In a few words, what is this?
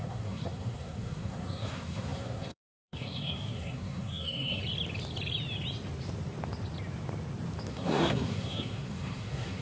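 birds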